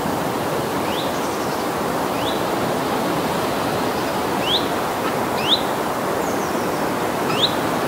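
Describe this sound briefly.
Steady noise of a mobility scooter rolling along a gravel path.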